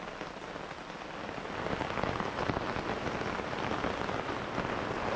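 Heavy rain coming down hard, a dense hiss of many drop hits that grows louder about one and a half seconds in.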